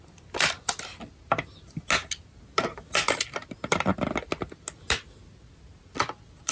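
Scissors snipping the small plastic fasteners that hold toy tops in a clear plastic package: a dozen or so irregular sharp clicks and snips.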